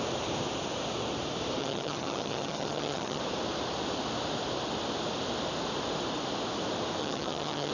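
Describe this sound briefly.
Water pouring over a spillway: a steady, even rush of falling water.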